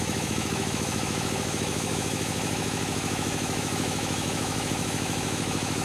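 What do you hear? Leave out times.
Band sawmill running steadily, its blade sawing through a teak log, with the continuous hum of the mill's drive.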